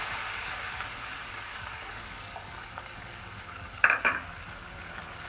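Onion paste frying in hot oil with whole spices in a kadai: a steady sizzle that slowly dies down. About four seconds in, two sharp clinks of kitchenware ring out.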